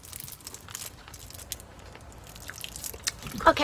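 Small plastic candy wrapper crinkling as it is unwrapped by hand: faint, irregular crackles and ticks, with one spoken word near the end.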